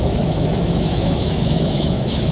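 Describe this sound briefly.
Inside an MTR K-Train car under way: the steady rumble of wheels on rail and running gear.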